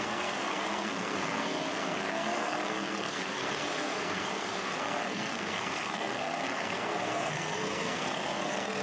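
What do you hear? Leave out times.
Several demolition derby trucks' engines running and revving at once, their pitches wavering up and down over one another without a break.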